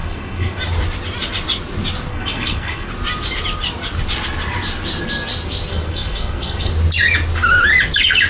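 Budgerigars chattering: a stream of short chirps and a fast run of ticking clicks, then a few louder squeaky chirps about three-quarters of the way through.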